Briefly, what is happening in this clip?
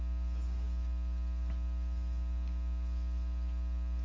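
Steady electrical mains hum, a low buzz with a long stack of overtones, unchanging throughout.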